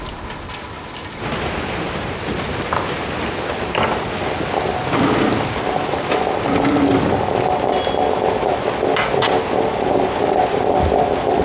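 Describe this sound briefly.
Steady rain hiss, with a few light clicks and knocks.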